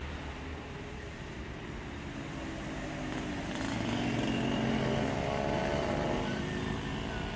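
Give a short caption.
Minibuses and vans driving past one after another on a hill road, their engines running hard.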